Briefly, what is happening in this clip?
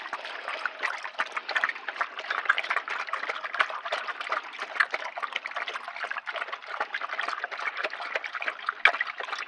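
Three dogs eating dry kibble from stainless steel bowls: continuous rapid crunching and chewing, with kibble clicking against the metal.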